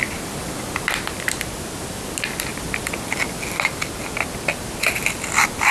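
Packaging of Oral-B replacement toothbrush heads being handled and pulled apart: scattered small clicks and crackles, with a run of crinkling near the end that holds the loudest crackle.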